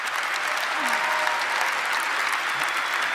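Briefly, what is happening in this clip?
Large auditorium audience applauding.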